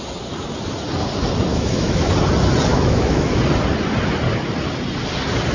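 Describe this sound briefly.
Ocean surf.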